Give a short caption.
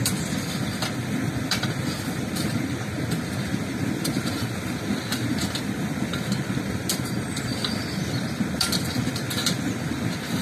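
Steel shovel working loose, stony soil, the blade clinking sharply on stones a few times over a steady low background rush.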